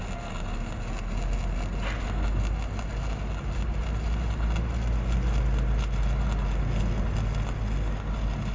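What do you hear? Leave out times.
Steady low engine rumble.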